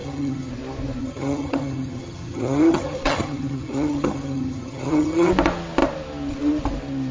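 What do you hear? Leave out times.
Ford Focus RS's turbocharged 2.3-litre four-cylinder engine revved in repeated short blips at a standstill through a Milltek resonated exhaust with its valve open in sport mode. Sharp pops and bangs crack from the tailpipes as the revs fall after each blip.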